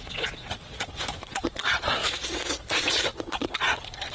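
Eating sounds of a cooked whole chicken being bitten and torn apart with the teeth: irregular wet chewing clicks and smacks, with a rougher tearing noise about two to three seconds in.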